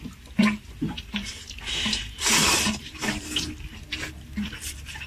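Wooden chopsticks stirring and lifting noodles in a paper bowl of broth: soft wet clicks and small splashes, with one longer rushing sound about two and a half seconds in.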